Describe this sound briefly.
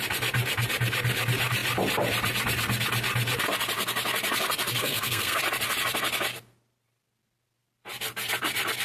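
Wooden-backed hand brush rubbed quickly back and forth over a black leather wallet, buffing the freshly applied wax finish.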